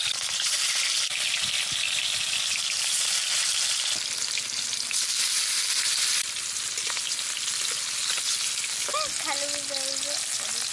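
Pieces of hilsa fish sizzling as they fry in hot mustard oil in a wok (kadai). The sizzle starts suddenly as the fish goes in, is loudest at first and surges again about halfway through.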